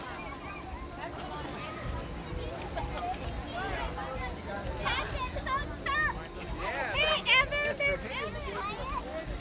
neoscenes: state fair water balls
CO, USA, August 2011